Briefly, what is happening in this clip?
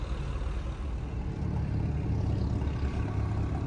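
Fishing boat diesel engines running steadily at idle, a constant low rumble, with occasional knocks and clatter as fish crates are handled.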